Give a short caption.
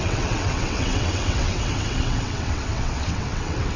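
Steady low rumble of distant engines and vehicle noise, holding at about the same level throughout.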